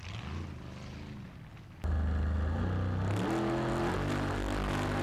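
Formula Offroad buggy engine revving hard during a steep hill climb, heard at a distance. About two seconds in, the sound cuts abruptly to a much louder engine held at steady high revs, as if heard close up.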